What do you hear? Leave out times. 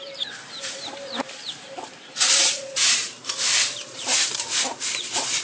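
A hen clucking and her chicks peeping in short chirps.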